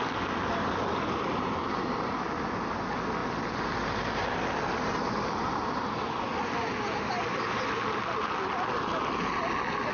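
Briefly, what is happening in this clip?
Steady road traffic noise on a city street, with vehicles passing close by and people talking in the background.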